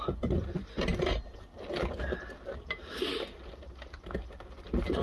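A few scattered knocks and clinks of a scrapped refrigerator compressor's steel casing being gripped and worked by hand. The loudest comes a little over a second in.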